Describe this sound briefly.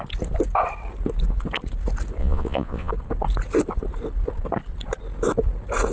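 Close-miked slurping of noodles and chewing: loud, wet sucks and mouth sounds in an irregular run.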